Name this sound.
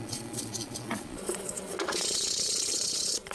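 file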